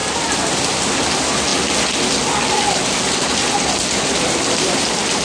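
Heavy downpour falling steadily: a dense, even hiss of rain on the ground and nearby surfaces, with many small drop impacts.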